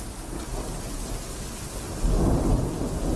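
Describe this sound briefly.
Steady rain falling with rolling thunder; low rumbles swell several times.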